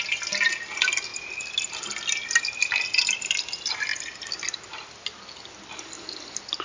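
Water being poured into a capped exhaust header tube, trickling and splashing inside the pipe with many small drips, the sound thinning out and fading as the pour slows.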